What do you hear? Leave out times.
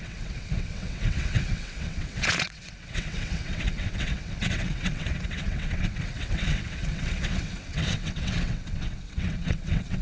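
Wind and sea rushing past a sailing yacht under way in rough water, with waves washing along the hull.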